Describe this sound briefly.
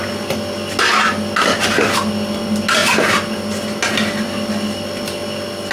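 Metal spoon scraping and clinking against plastic yogurt cups and a metal baking pan while chocolate yogurt is scooped and dolloped onto a cake.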